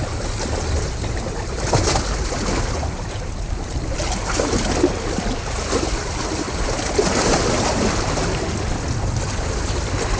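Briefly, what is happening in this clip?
Wind buffeting the microphone over the steady wash of rough sea waves breaking against the rocks below.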